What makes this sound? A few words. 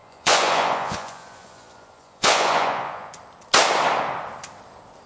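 pistol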